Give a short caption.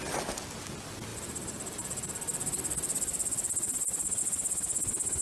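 An insect chirring.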